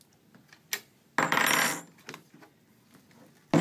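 Small metal tool clattering and clinking on a hard surface: a few light clicks, then a short ringing metallic rattle about one and a half seconds in, and a sharp knock just before the end.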